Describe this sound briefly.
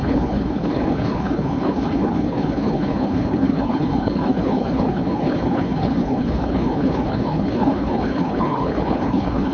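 Police cruiser's siren sounding a fast, repeating rising-and-falling yelp, heard from inside the car over steady engine and road noise.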